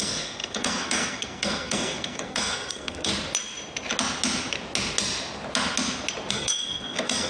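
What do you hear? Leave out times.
Hammer blows on a steel drift driving the old seal and bearing outer race out of a rear-axle bearing housing held in a vise.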